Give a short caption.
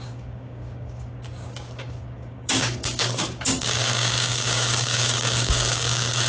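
Flux-core wire-feed welder arc.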